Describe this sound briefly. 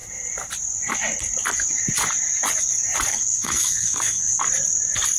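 Footsteps crunching on a dirt trail strewn with dry leaves, irregular and close, over a steady high-pitched insect chorus.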